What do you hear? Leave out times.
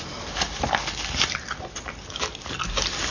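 Close-miked chewing of a mouthful of borscht: scattered soft, wet mouth clicks and smacks.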